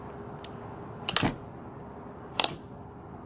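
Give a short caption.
Jelly slime made from instant snow powder being squeezed and pressed by hand, giving about seven short wet pops and squelches at irregular intervals. These sit over a steady low hiss with a faint hum.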